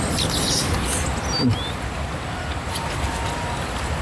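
Eating sounds from people eating by hand: scattered wet smacks and chewing clicks, with a short sound from a voice about one and a half seconds in, over a low steady rumble.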